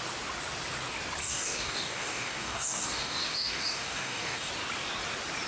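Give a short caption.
Forest ambience: birds chirping and trilling at irregular intervals over a steady background hiss.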